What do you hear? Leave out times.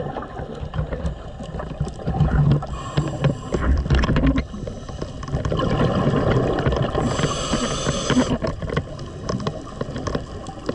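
Scuba diver breathing through a regulator underwater.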